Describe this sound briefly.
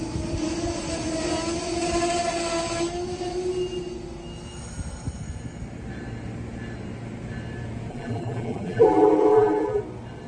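Amtrak Amfleet passenger coaches rolling past on the rails.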